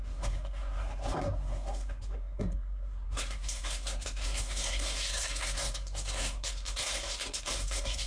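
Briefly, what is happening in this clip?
Trading-card box and card holder handled with a few sharp clicks and knocks.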